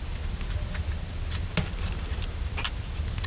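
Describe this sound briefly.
Scattered light clicks and knocks of hands handling food and utensils over a small wooden board.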